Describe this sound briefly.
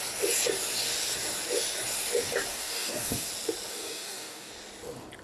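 Thick olive pickle cooking down in a non-stick wok as it is stirred with a wooden spatula.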